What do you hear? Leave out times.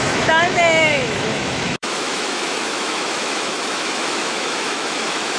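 Steady rushing of river rapids.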